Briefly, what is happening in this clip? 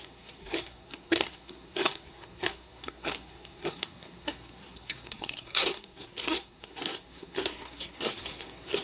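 A person biting and chewing crunchy snack crackers close to the microphone: a dense, irregular run of crisp crunches, some much louder than others.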